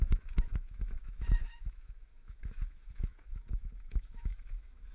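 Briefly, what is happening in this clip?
Mountain bike being ridden fast down a rough forest trail, picked up by a helmet camera.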